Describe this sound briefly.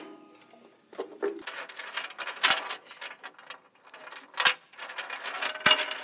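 Pneumatic impact wrench hammering on a bolt, loosening it.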